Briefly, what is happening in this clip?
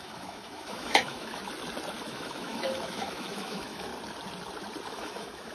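Shallow stream running and trickling over rocks.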